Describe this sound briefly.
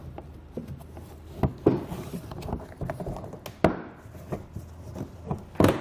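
A plastic rear bumper cover being pulled off a car by hand, its retaining clips snapping loose one after another: irregular sharp pops and knocks, with plastic creaking and rubbing between them.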